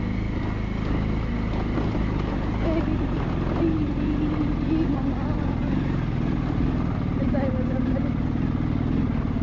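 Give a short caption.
Motorcycle engine running steadily while the bike rides over a rough stony dirt track.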